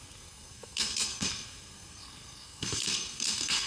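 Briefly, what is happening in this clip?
Paintball markers firing in quick strings of sharp shots.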